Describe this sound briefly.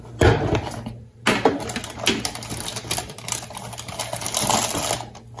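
Kitchen handling sounds.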